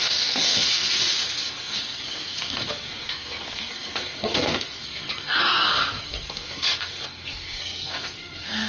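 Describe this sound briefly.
Shiny gift wrap crinkling and rustling as a present is torn open.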